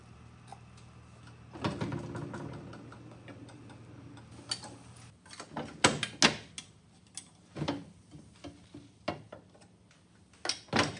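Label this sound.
baking mold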